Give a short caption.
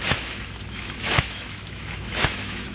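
A hibiscus plant's root ball being shaken and knocked about to loosen the old soil from its roots.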